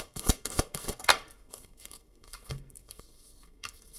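A deck of tarot cards being shuffled by hand: a fast run of card flicks in the first second and a half, then a few scattered single snaps as the cards are handled.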